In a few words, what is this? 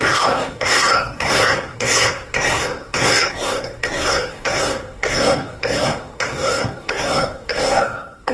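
file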